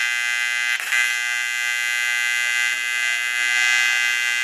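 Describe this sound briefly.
AC TIG welding arc on magnesium from a Miller Multimatic 220 AC/DC, set to 120 Hz AC frequency and 80 amps, giving a steady, high, even buzz.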